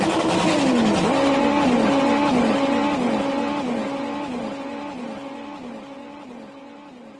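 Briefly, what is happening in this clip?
An engine revving and accelerating.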